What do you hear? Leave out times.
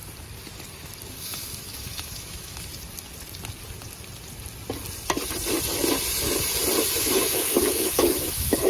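Chopped tomatoes and green chillies frying in hot oil in an aluminium pot, sizzling, while a metal ladle stirs and scrapes the pot.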